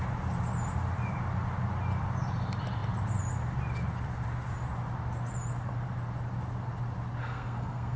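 Outdoor ambience: a steady low hum under an even hiss, with a few faint, short bird chirps scattered through.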